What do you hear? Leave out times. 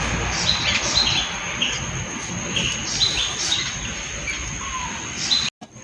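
Background ambience of small birds chirping on and off over a steady hiss, with a thin steady high tone.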